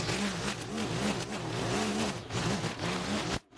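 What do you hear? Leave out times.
Small gasoline engine of lawn-care equipment running steadily, its pitch wavering, cut by two sudden short gaps.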